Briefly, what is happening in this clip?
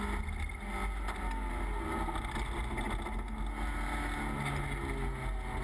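Race car engine heard from inside the stripped, roll-caged cabin at racing speed, its pitch climbing and falling again and again through gear changes and corners.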